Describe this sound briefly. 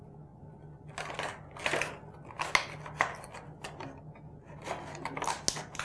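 Plastic packaging bags crinkling as small plastic toy figures and vehicle parts are pulled out of them, in irregular bursts with short pauses between.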